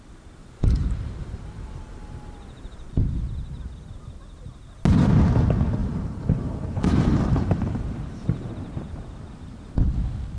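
Aerial firework shells bursting: five loud, sharp booms about two to three seconds apart, each trailing off in a long rolling echo, with a couple of smaller pops between them.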